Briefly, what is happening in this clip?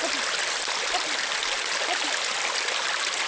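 Small snowmelt stream trickling and gurgling over stones down a forest trail.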